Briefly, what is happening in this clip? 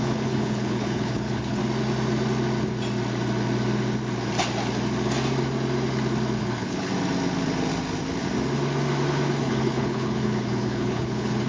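Timberjack forwarder's diesel engine running steadily while its hydraulic crane swings.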